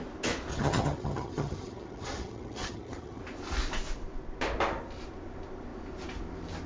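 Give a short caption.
Metal caster wheels being handled and set down on an upturned steel rack frame: a series of clunks and knocks with some clatter, over a steady low hum.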